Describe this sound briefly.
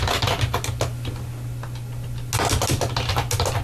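Typing on a computer keyboard.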